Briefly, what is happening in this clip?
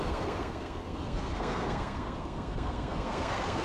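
Small waves breaking and washing up a sandy shore.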